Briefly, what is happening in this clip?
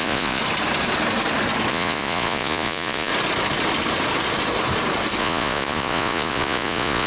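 Renault Clio learner car's engine running at low revs as the car creeps through a cone course.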